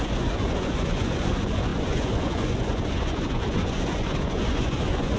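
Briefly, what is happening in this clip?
Steady wind rush over the microphone on a BMW R nineT motorcycle riding at freeway speed, with the bike's engine and road noise blended underneath.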